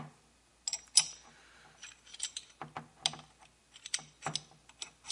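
Irregular metal clicks and clacks of a Hakim rifle's bolt being fitted back into its bolt carrier by hand, about a dozen of them, the loudest about half a second in.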